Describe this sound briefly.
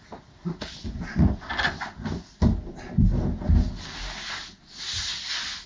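Repeated dull thuds and cloth rustling as a judoka in a cotton judogi throws his legs over and rolls on a bare wooden floor, with hard breathing between the moves.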